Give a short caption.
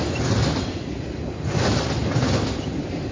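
Freight train of autorack cars rolling past close by: a steady rumble of steel wheels on rail.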